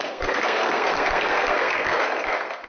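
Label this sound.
applause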